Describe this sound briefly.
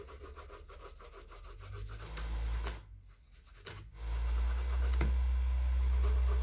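Blue coloured pencil shading on sketchbook paper: scratchy, rubbing strokes with several brief pauses.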